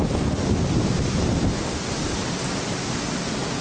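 Strong thunderstorm wind gusting through trees with rain falling, the gusts buffeting the microphone as a low, uneven rumble under a steady hiss.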